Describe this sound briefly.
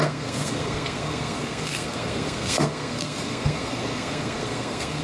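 Large kitchen knife slicing through a head of cabbage and striking a wooden cutting board.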